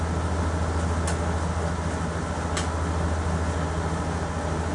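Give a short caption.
Steady low mechanical hum from a room machine, with four light clicks of small parts being handled spread through it.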